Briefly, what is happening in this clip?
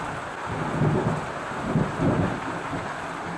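Heavy rain pouring steadily onto corrugated metal and tile roofs, with deep rumbles swelling and fading several times.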